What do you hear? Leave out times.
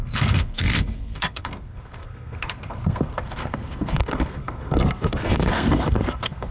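Hand tools working on the master cylinder's mounting nuts: scattered metal clicks and taps from a socket wrench and extension, with several louder clanks, over a steady low hum.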